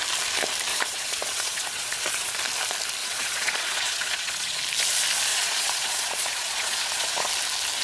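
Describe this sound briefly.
Pabda fish sizzling and crackling in hot mustard oil in an iron karahi.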